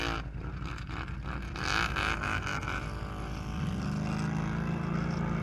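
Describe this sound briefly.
ATV engines idling with a low steady rumble.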